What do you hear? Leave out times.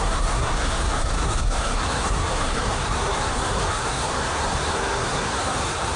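Water pouring over Stroudwater Falls and running through the rocky river below: a steady rushing. A few low rumbles rise under it.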